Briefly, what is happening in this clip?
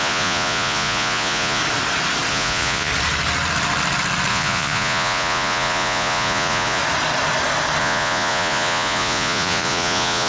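Vacuum cleaners running steadily, drawing air through hoses to drive a LEGO radial six-cylinder vacuum engine, which runs smoothly under the steady noise.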